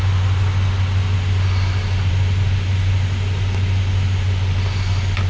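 Steady low hum that drops somewhat in level about three and a half seconds in. A single light click near the end comes from a small plastic airsoft part being handled.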